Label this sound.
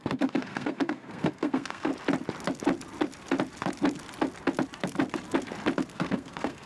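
threshing flail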